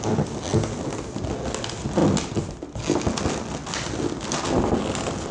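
Inflated latex balloons, a black 350 twisting balloon and lilac 12-inch link balloons, rubbing and pressing against each other as the long balloon is pushed through the cluster, making an uneven crackling rustle with many small clicks.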